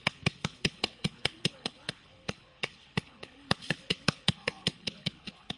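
Hands slapping and patting wet cow dung into cakes: a quick, sharp series of slaps, about four or five a second, with a short pause about halfway.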